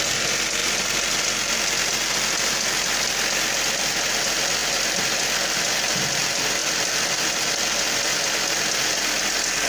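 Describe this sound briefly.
Ford Mondeo Mk3's 1.8 CHBA Duratec inline-four petrol engine idling steadily, heard close up from the engine bay.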